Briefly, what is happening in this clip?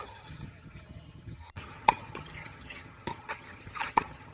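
Tennis ball struck with a racket again and again in a rally on a clay court.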